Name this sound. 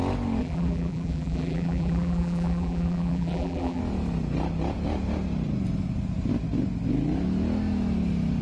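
ATV engine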